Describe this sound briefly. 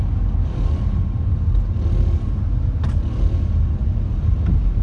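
Steady low rumble of a car's engine and tyre noise, heard from inside the cabin while driving along a street.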